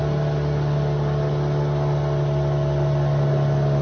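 Jet ski engine running loud and steady at a constant cruising speed.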